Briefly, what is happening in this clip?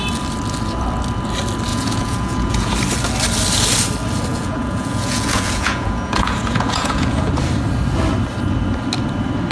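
Unboxing handling noises: a cardboard smartphone box and its paper leaflets rustling, with scattered sharp clicks and taps as the phone and its accessories are picked up and set down. A faint steady whine runs underneath.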